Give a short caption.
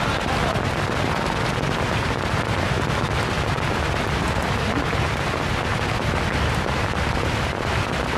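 Steady rain falling, a constant hiss dotted with many sharp ticks of nearby drops striking.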